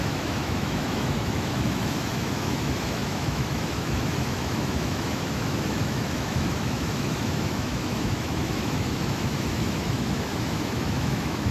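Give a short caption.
The Beas River in full flood: a muddy torrent rushing steadily and loudly.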